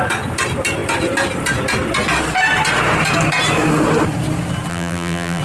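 Steel spatula tapping and scraping on a large flat iron griddle as egg and vegetables are chopped and stirred, with frying sizzle underneath. The taps come about five a second for the first two seconds, there is a second flurry in the middle, and then it settles to a quieter steady sizzle.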